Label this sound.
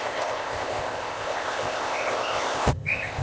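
waves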